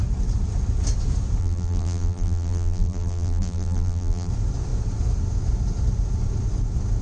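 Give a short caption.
Steady low rumble inside a jet's cockpit as the aircraft rolls along the runway after landing: engine and airflow noise.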